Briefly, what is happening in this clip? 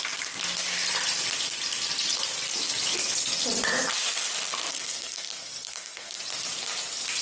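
Hot oil sizzling and spluttering in a steel kadai as a tempering of cumin seeds, green chillies, dried red chillies and curry leaves fries, with a spatula stirring and clinking against the pan now and then.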